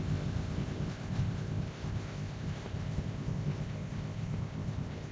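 Boat engine running steadily with a constant low hum, under a broad wash of wind and water noise.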